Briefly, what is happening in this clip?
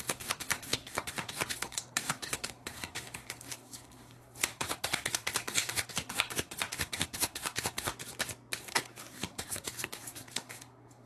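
A deck of oracle cards being shuffled by hand: three long runs of rapid card clicking with short pauses between, over a steady low hum.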